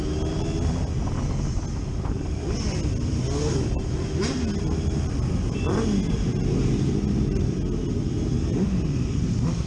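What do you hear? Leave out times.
A large group of motorcycles riding slowly together, heard from one of the bikes. Their engines run steadily.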